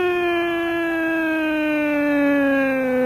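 A football commentator's long drawn-out shout of 'Gol!', one held note for about four seconds, slowly falling in pitch.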